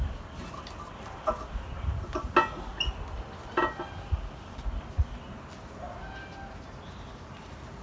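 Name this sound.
chicken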